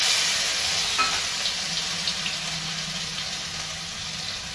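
Chopped ginger dropped into hot oil in a kadhai, sizzling loudly at once and then slowly dying down, with a few small pops.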